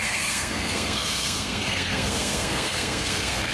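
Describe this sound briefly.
Metre-gauge 2-10-2 tank steam locomotive 99 7239-9 starting away with its train.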